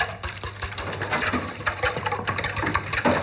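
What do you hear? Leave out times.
Wire whisk beating zabaione (egg yolks, sugar and white wine) in a stainless steel bowl over a water bath: a fast, continuous clicking and scraping of the wires against the metal bowl.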